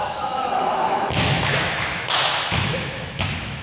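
A volleyball bounced on a hardwood gym floor about six times, roughly three bounces a second, each thud echoing around the large gym. A voice calls out briefly at the start.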